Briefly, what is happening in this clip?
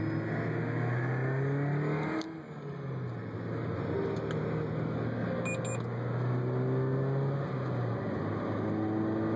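Car engine pulling through the gears, heard from inside the cabin.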